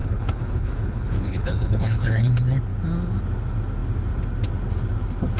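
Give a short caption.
A car idling with a steady low hum, heard from inside the cabin.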